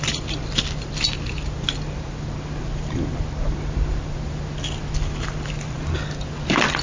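Spinnerbaits handled in a pile, their metal blades and wire arms clinking together in two spells of light jingling, the louder one near the end, over a steady low hum.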